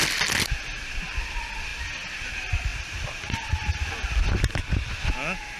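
Loud rush and splash of water as a rider goes down an open water slide with spray over the lens; it cuts off abruptly under a second in. After that there is a quieter wet hiss with a few scattered knocks.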